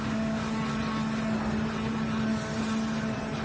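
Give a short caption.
A CNC cutting machine running while its cutting head cuts shapes in a sheet of plastic or cloth: a steady mechanical drone with one constant held tone.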